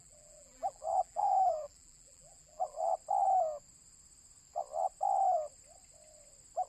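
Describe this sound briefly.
Spotted dove cooing.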